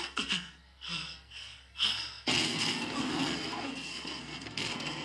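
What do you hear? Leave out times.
TV drama soundtrack played back through the room: a few short sharp sounds.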